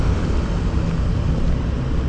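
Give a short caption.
Urban road traffic: a steady low rumble of cars.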